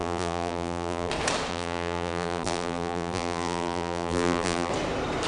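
Badminton rally: several sharp racket-on-shuttlecock hits, roughly a second apart, over the steady murmur of a large seated crowd.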